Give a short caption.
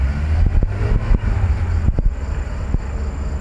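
Wind buffeting a handheld camera's microphone outdoors.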